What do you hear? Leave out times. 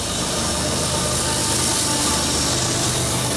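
Diesel-hauled freight train passing, with a steady rumble of wheels on rail under the locomotive's low engine drone.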